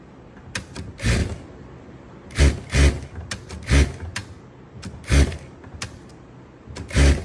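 Industrial single-needle lockstitch sewing machine stitching through thick padded material in short bursts: about six quick runs of a fraction of a second each, with light clicks between them as the work is turned along a curve.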